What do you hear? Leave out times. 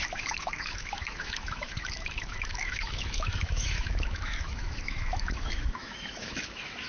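Shallow stream trickling over stones and leaves.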